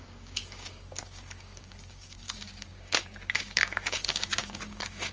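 Handling noise from pistol parts and a small punch tool being moved and set down on a rubber work mat: scattered light clicks and knocks, with a quick run of clicks in the second half.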